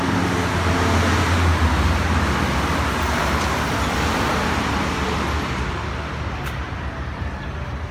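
Kubota XB-1 compact tractor's diesel engine idling: a steady low rumble, a little louder about a half to two seconds in.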